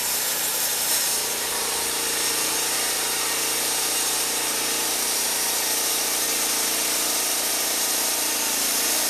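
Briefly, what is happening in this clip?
Norwood LumberPro HD36 portable band sawmill cutting through a log, its engine running steadily under the hiss of the band blade in the wood.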